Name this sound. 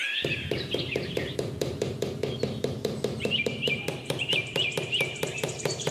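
birds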